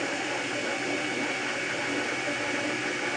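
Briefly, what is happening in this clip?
MakerBot Replicator 2 3D printer's stepper motors.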